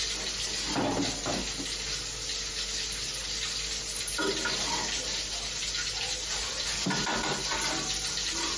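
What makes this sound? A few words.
cooking utensils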